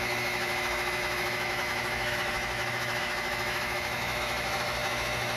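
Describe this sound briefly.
American Flyer 771 Cattle Farm accessory's solenoid-driven vibrator buzzing steadily, shaking the platform so the toy cows shuffle along the ramp toward the cattle car.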